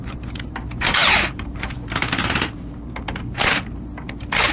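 Impact wrench spinning off the 9/16 axle-shaft nuts on a full-floating rear hub. There is a burst about a second in, then a rapid hammering rattle, then two short sharp bursts near the end. The right-handed nuts buzz off quickly.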